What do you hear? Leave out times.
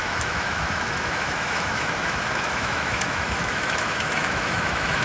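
Steady rain hiss.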